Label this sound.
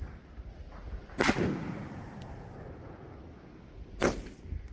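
fireworks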